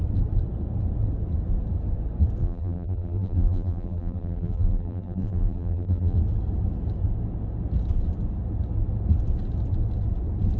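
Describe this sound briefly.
Car driving on a highway: a steady low rumble of tyres and engine, with faint ticks now and then.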